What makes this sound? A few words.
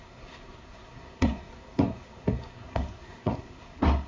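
scissors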